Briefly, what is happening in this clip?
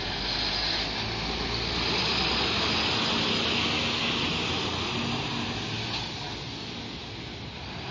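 Fire truck driving slowly past at close range.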